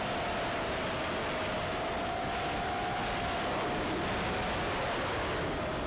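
Onboard sound of an FPV racing quadcopter in flight. Its Cobra 2205 2300kv brushless motors and 5-inch props make a steady whine whose pitch wavers slightly with throttle, under loud rushing air and prop wash that grows stronger around the middle.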